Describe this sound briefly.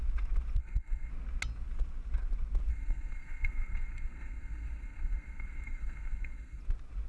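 Mountain bike riding fast down a dirt singletrack, recorded on a helmet camera: wind buffeting the microphone in a constant low rumble over the hiss of tyres on the trail, with two sharp clicks from the bike.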